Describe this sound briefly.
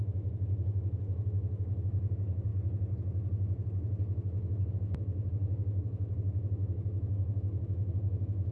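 IFB TL-SDG 9.5 kg Aqua top-load washing machine spinning a wet blanket at full speed in its spin cycle: a steady low hum that holds even throughout, with no knocking or wobble.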